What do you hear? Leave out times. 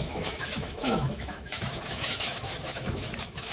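A boning knife trimming hard fat and silver skin off a rack of raw beef short ribs on aluminium foil: quiet slicing and scraping with crinkles from the foil.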